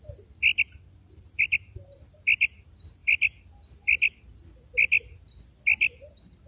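Female quail calling: a quick two-note call repeated seven times, a little under one per second. Fainter, higher arched chirps fall between the calls.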